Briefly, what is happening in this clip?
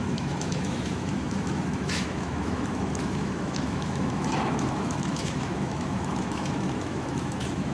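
Street fire crackling.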